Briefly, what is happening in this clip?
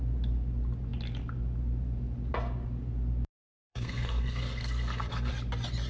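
Wire whisk beating a batter in a ceramic mixing bowl.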